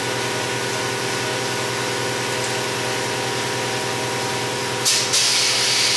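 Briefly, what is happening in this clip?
Steady mechanical hum while a skid steer tire is inflated on a tire changer through an air hose.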